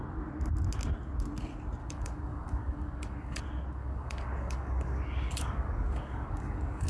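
Dry twigs being snapped by hand for kindling: a scatter of sharp, irregular cracks over a faint steady low rumble.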